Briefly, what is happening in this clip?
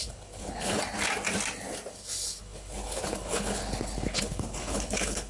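Pet rats gnawing and chewing food and rustling about in wood-shaving bedding: irregular small crunches and clicks.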